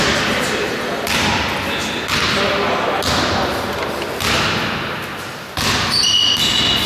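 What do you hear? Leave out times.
Sounds of a basketball game echoing in a large gym: a basketball bouncing on the court, with repeated short sharp knocks and brief high squeaks from sneakers on the floor, under the steady talk and shouts of players and onlookers.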